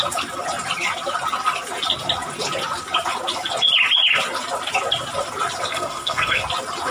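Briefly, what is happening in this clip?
Bulbuls calling.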